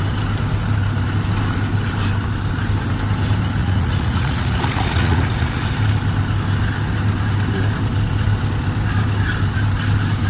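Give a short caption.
A boat engine idling with a steady low hum, and now and then a run of rapid, even clicking over it.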